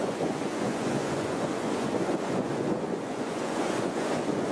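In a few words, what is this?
wind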